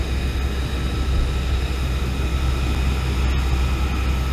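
Jet engine of an F-35B Lightning running steadily on a carrier flight deck: a deep, even rumble with a thin constant whine above it.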